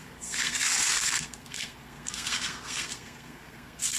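Plastic bubble wrap and packaging crinkling as a hand handles it, in several short bursts with a louder stretch near the end.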